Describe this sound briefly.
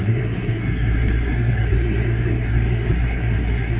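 Fendt 724 tractor's six-cylinder diesel engine heard from inside the cab, running steadily.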